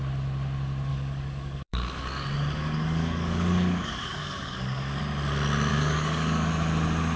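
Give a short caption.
Heavy diesel semi-truck engine running steadily.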